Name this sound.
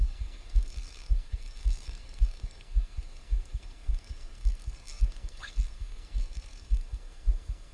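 fishing reel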